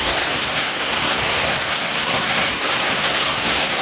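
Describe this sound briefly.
A 14 m straight-drop waterfall pouring steadily, a constant rush of falling water with no breaks.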